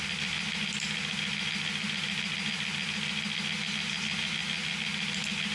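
Steady low mechanical hum from a running machine in the room, with a few faint mouse clicks about half a second in and near the end.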